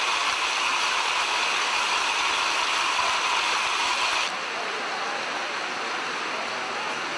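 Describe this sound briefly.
Steady rushing, rumbling din of dogs running on wooden-slat non-motorized treadmills, mixed with the murmur of a watching crowd.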